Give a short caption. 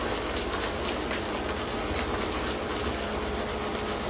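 Onions frying in olive oil in a pan, a steady sizzle thick with fine crackles as the splash of white wine cooks off.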